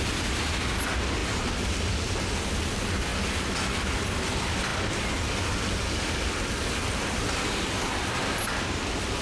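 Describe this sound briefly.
Loaded coal hopper cars rolling past under an overhead coal-spray rig, with water falling on the loads: a steady rushing noise with a few faint clicks.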